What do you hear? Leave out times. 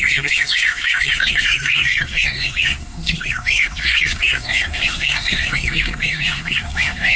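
A group of downy goslings peeping, many short high calls overlapping almost without pause.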